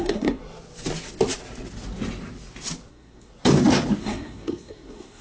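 Cardboard hobby boxes being handled and restacked on a table, with scattered light knocks and one loud thump about three seconds in as a box is set down.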